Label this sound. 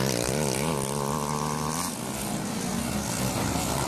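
dirt bike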